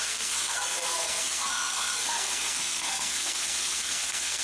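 Hida beef sizzling steadily on a tabletop yakiniku grill: an even, crackling hiss.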